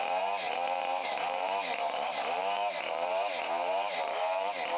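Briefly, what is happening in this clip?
Two-stroke chainsaw ripping lengthwise along a log, its engine note wavering under load.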